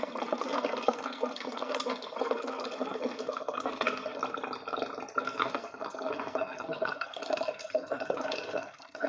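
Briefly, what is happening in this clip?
Water poured in a thin stream from an aluminium can into the narrow mouth of a plastic water bottle, splashing and gurgling as it fills.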